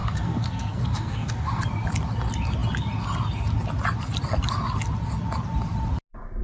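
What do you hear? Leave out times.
A pug chewing grass: many irregular crisp crunching clicks over a steady low rumble.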